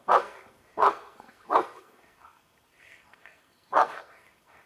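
A dog barking: three sharp barks about two-thirds of a second apart, then one more bark about four seconds in.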